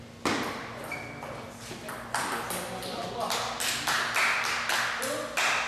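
Table tennis rally: a celluloid ping-pong ball clicking sharply off rubber-faced paddles and the tabletop, a string of quick pings about every half second. Voices are heard alongside.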